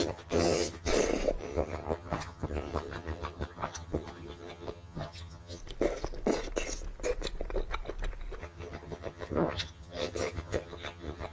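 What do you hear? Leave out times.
Close-miked eating of spicy instant noodles: steady wet chewing and mouth clicks, with a few louder slurps of noodles.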